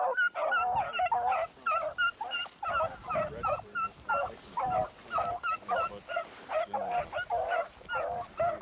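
Beagles baying in quick, overlapping bawls, several calls a second: the cry of hounds on a rabbit's scent.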